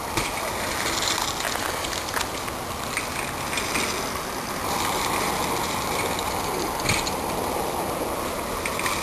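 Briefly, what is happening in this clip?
Bicycles riding over a small dirt jump on a bank of dry leaves: a steady rustling rush of tyres on dirt with several sharp knocks from wheels landing.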